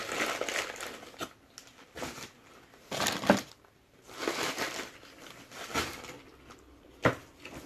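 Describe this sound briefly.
Brown kraft paper packaging crinkling and rustling in the hands as a parcel is unpacked, in irregular bursts with short pauses.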